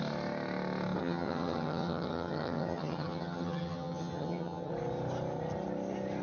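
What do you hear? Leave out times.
Car engine revving.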